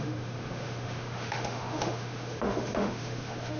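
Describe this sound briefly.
Dumpling-stall kitchen work: a steady low hum and hiss.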